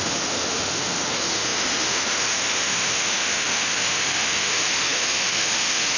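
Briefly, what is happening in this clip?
Waterfall.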